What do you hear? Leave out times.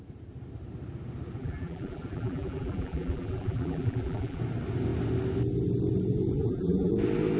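Motor vehicle engines going by on a road, in several swells that rise and fall in pitch as they rev and pass.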